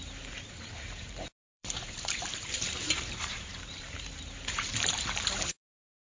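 Shallow muddy water sloshing and splashing as a fish thrashes in it, with scattered sharp splashes over a steady watery hiss. The sound cuts out to silence twice, once about one and a half seconds in and again near the end.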